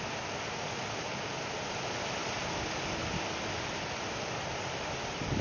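River water running steadily over a shallow sandy, gravelly bed, an even rushing hiss. Near the end, wind begins to buffet the microphone.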